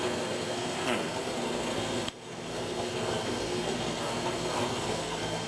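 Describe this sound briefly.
Logan 922 metal lathe running, its gear train giving a steady mechanical whir with a few light clicks, while the apron's feed clutch fails to engage.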